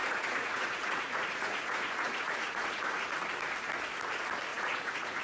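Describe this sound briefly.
Audience applauding: dense, steady clapping from many hands that starts abruptly.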